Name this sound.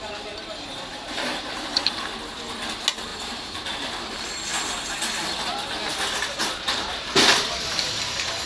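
street ambience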